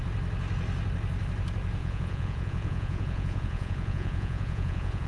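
Tow truck's engine idling, a steady low rumble.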